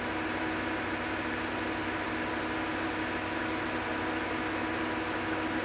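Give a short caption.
Claas Lexion 770 combine harvester with a Geringhoff nine-row corn header running under load while harvesting corn: a loud, even machine drone layered with several steady hums and whines that hold their pitch throughout.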